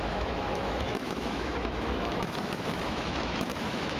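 Fireworks display: about seven sharp cracks and bangs of aerial shells bursting at irregular intervals, over a steady loud background din.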